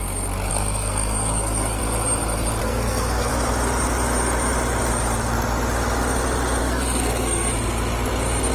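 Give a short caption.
Heavy diesel engine of earthmoving machinery running steadily under load.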